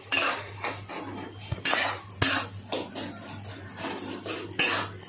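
Metal spoon scraping and clinking against a steel kadai in irregular strokes as a thick onion-tomato masala is stirred and fried until the oil separates, over a low steady hum. The loudest strikes come about two and four and a half seconds in.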